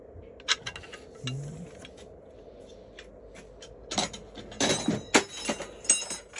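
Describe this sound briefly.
Cardboard packaging being handled: the box's cardboard lattice inserts are lifted out, scraping, creaking and knocking against the box in scattered bursts.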